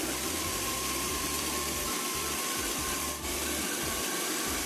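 Steamer pot of water boiling hard over high heat, giving a steady hiss that cuts off suddenly just before the end.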